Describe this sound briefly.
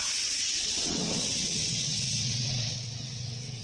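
Rebonded foam making machine venting pressure with a sudden loud hiss.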